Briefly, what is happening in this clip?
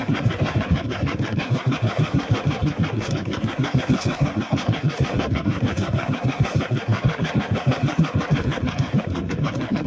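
Outrigger boat's small engine running steadily, with an even, rapid exhaust beat.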